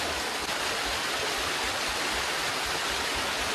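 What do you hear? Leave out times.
Water of a mill stream rushing and splashing at a wooden waterwheel and its flume.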